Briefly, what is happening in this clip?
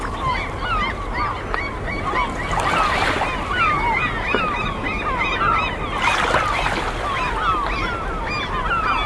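A flock of birds calling over one another: a dense, unbroken chorus of short calls that bend up and down in pitch.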